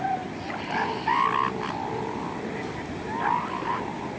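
Northern elephant seals calling: three short, wavering yelps, one at the start, one about a second in and one near the end, over a steady rushing background.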